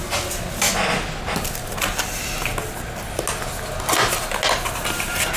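Hands handling a cardboard trading-card hobby box and prying open its lid flap: scattered taps, scrapes and sharp cardboard clicks, the loudest a pair just under four seconds in.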